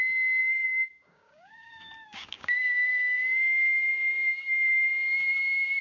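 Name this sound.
whistle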